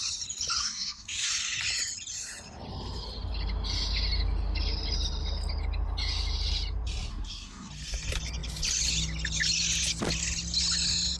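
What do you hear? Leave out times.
Eurasian jay nestlings begging at the nest with rapid, high-pitched calls, continuing as an adult arrives to feed them. A few sharp knocks and a low rumble come and go underneath.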